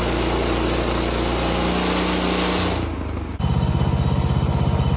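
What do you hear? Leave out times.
Small gasoline engine of a Woodland Mills HM126 portable bandsaw mill running steadily.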